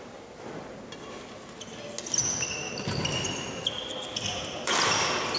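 Badminton players' shoes squeaking on a wooden sports-hall floor during a rally: many short, high squeaks that start abruptly and overlap, growing busier from about two seconds in. Light clicks of rackets hitting the shuttlecock sound among them, with a louder burst about five seconds in.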